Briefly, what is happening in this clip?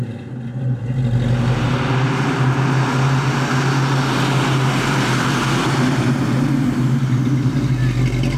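A Ford 289 V8 with a Holley carburetor and headers, idling steadily, with the throttle blipped a few times so that the revs rise and fall.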